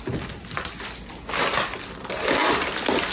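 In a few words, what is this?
plastic bag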